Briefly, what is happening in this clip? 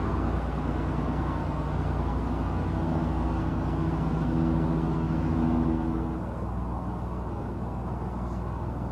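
Narrowboat engine running steadily at cruising speed, a low even drone with a steady hum of tones.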